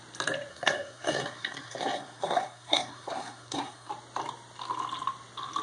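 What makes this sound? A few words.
liquid pouring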